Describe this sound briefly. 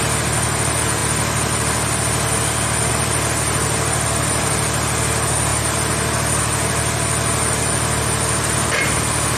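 Vehicle shell baler's hydraulic power unit running steadily with a constant low hum while its grapple works.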